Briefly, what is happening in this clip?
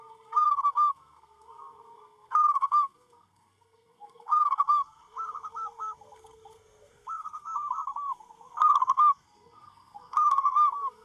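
Zebra dove (perkutut) cooing.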